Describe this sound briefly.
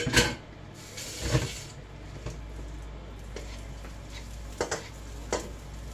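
A spatula knocking and scraping against a nonstick wok as garlic is stirred in hot oil over a gas flame.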